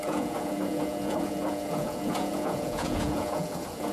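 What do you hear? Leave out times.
Hoover VisionDynamic front-loading washing machine tumbling wet laundry in the rinse: the drum motor runs with a steady hum while clothes and water slosh and drop inside the drum.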